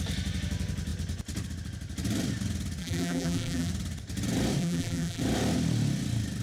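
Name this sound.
motorcycle exhaust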